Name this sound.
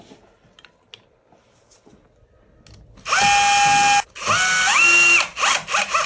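power drill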